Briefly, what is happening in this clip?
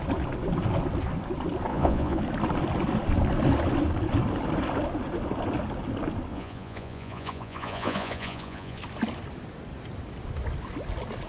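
Water splashing again and again as a hooked catfish thrashes at the surface in shallow water.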